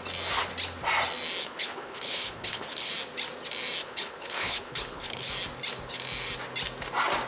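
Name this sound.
grease gun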